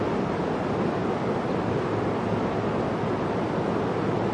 The sound of a roaring waterfall with birds chirping in the background